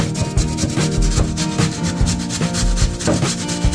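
Raw potato being grated on a stainless steel box grater, a rasping scrape with each stroke, about three strokes a second.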